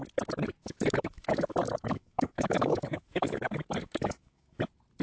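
Rapid, garbled chatter like a voice played back fast-forward, in quick choppy bursts with no words that can be made out.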